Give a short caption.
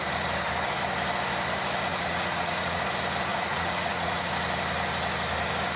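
Harley-Davidson Heritage Classic's Milwaukee-Eight 114 V-twin idling steadily through Cobra aftermarket pipes, just after being started.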